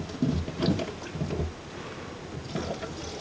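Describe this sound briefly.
Plastic fuel pump module knocking and scraping against the rim of the fuel tank opening as it is lowered into the tank.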